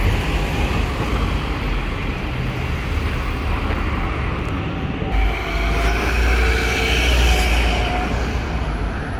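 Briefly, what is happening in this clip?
City road traffic with buses passing: heavy engines rumbling and tyres on the road, swelling and fading several times as vehicles go by.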